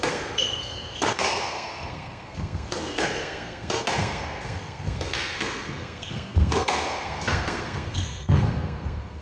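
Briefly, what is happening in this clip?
A squash rally: a quick, irregular series of sharp cracks as the ball is struck by the rackets and slams into the court walls, ringing in the enclosed court, with short squeaks of court shoes on the wooden floor.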